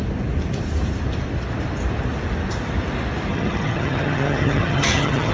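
Steady low rumble heard in the aftermath of a huge explosion, recorded on a phone microphone outdoors, with a brief sharp sound about four and a half seconds in.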